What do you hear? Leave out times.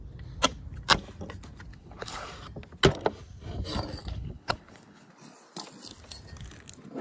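Cleaver chopping a plucked pheasant on a wooden cutting board: irregular sharp knocks with scraping between them.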